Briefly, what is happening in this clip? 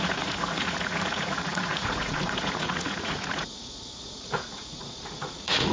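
Spicy braised cutlassfish simmering in a pot.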